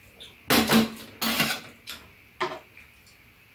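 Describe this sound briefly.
Tableware clattering on a metal tray table during a meal.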